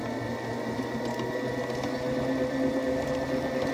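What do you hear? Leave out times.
Small electric motor and gearbox of a garden-scale model streetcar whining steadily as it runs along the track, heard from inside the car.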